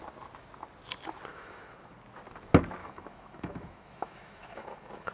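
Footsteps with a series of clicks and knocks as a Hobby caravan's entry door is unlatched and swung open. One sharp, loud clack comes just under two and a half seconds in.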